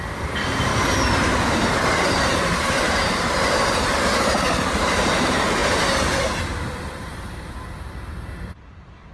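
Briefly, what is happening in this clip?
Metra bilevel commuter train rolling past with a steady low rumble.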